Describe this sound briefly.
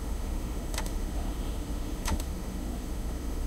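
Computer mouse clicking faintly.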